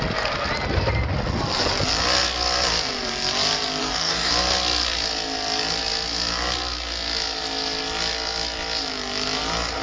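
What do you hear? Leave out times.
Drag car doing a burnout: its engine is held at high revs that rise and fall unevenly, and its rear tyres spin and squeal on the track in a steady hiss.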